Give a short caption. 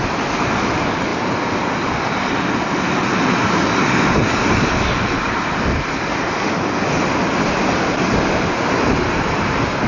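Wind gusting across the microphone over a rough sea, with waves surging and breaking below.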